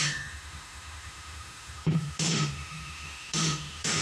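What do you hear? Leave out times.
Hammer blows on a 10.00 R20 truck tyre at the rim, breaking the bead loose. About eight sharp blows: one alone.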